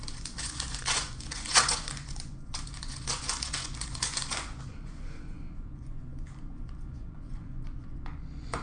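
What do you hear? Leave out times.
Plastic-wrapped trading card packs and a cardboard blaster box being opened by hand.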